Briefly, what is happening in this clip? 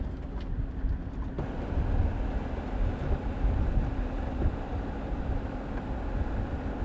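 Mercedes-Maybach G 650 Landaulet's twin-turbo V12 running at a steady speed while the car drives on a gravel track: a steady drone over a low rumble of engine and tyres.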